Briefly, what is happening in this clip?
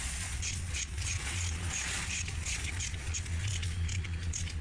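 Ratchet wrench clicking in quick strokes as bolts are turned on a truck's air brake compressor. Under it runs a steady low engine hum.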